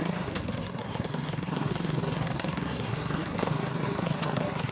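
Motor scooter engine running steadily while the scooter is ridden along a road, heard from on board.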